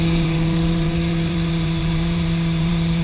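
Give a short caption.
Short SC.7 Skyvan's twin turboprop engines and propellers in cruise, a loud steady drone with a strong low hum heard inside the cockpit.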